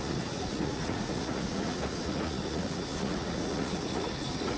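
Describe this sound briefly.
Steam-hauled train behind BR Standard class 4 tank 80002 running along the line, heard from an open carriage window: a steady noise of wheels on the rails with a clickety-clack over the rail joints.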